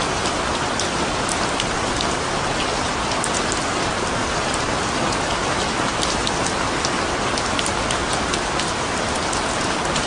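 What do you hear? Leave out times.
Steady rain falling on a surface, an even hiss with scattered sharp ticks of individual drops.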